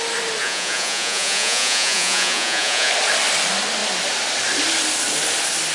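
Traffic on a wet street: a steady hiss of car tyres on wet asphalt, swelling a little about two seconds in.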